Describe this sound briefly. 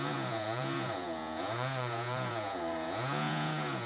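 Chainsaw cutting into the base of a tree trunk, its pitch repeatedly dipping under load and rising again as the chain bites.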